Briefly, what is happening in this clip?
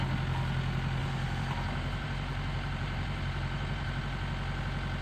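John Deere 1070 compact tractor's three-cylinder diesel engine running.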